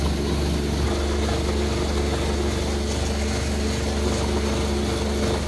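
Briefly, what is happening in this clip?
Motor-driven feed-processing machinery running steadily, a grinder crushing eggshells and a mixer stirring powdered feed, with a constant low hum.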